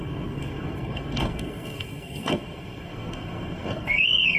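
The Truckman canopy's rear door being unlocked and opened, a few sharp latch clicks, then about four seconds in the VW Amarok's alarm siren starts, a loud tone sweeping up and down about twice a second: the canopy's PIR sensor has sensed the opened door and set off the vehicle alarm.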